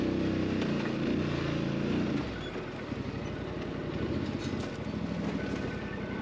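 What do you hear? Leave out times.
ATV engine running at raised revs.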